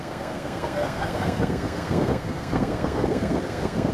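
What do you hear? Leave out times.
Wind gusting across the microphone on a moving ferry's open deck, over a steady rush of sea water along the ship.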